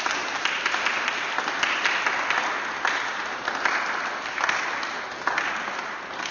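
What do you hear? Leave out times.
A group of people clapping their hands continuously.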